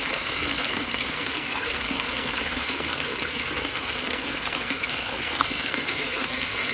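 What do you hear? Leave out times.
Steady sound of flowing water, a stream trickling and gushing without a break.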